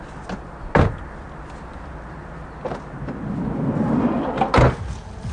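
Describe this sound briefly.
Van doors being shut.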